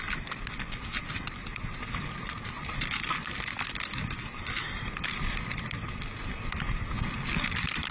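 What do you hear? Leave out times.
Mountain bike riding fast down a gravel trail.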